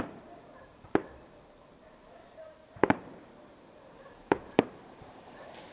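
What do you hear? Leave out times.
Fireworks display.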